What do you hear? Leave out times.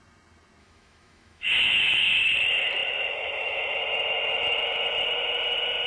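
HO-scale model locomotives running on the layout: a steady hum with a high whine.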